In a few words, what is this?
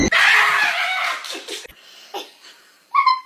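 laughter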